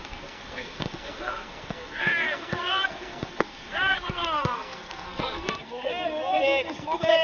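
Footballs kicked back and forth in a passing drill: repeated sharp thuds of boots striking the ball, with players' shouted calls in between.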